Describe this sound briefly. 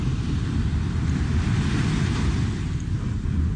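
Wind buffeting the microphone in a steady low rumble, with small waves washing up the beach.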